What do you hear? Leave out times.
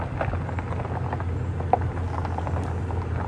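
Chevy Silverado pickup engine running at a steady low idle as the truck creeps over gravel.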